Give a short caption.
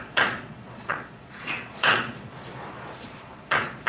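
Writing on a lecture board: about a dozen sharp taps and short strokes, irregularly spaced.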